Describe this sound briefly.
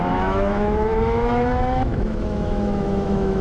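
1000 cc inline-four superbike engine accelerating hard through the gears.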